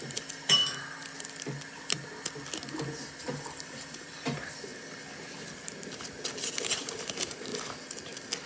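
Clear sticky tape pulled from a plastic dispenser and torn off, with paper crinkling and rustling as it is folded and taped: scattered small clicks and rustles, one sharper click about half a second in, and a busier stretch of handling near the end.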